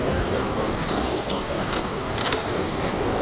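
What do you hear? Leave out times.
Sea surf breaking and washing against a rocky cliff base below, a steady rushing wash of water.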